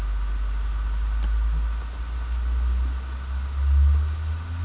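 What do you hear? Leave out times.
Sonified LIGO gravitational-wave signal from two merging neutron stars, played through loudspeakers.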